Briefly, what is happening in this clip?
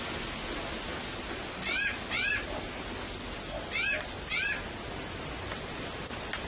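Great fruit-eating bats squeaking at their roost.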